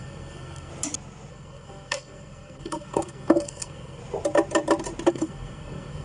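Scattered clinks and knocks of cups and utensils at a drinks stall, over a steady low hum, with two short flurries of pitched rattling about three and four and a half seconds in.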